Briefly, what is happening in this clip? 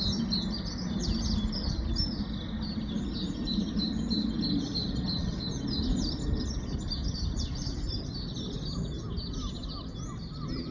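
Small birds chirping and singing continuously over a low background rumble.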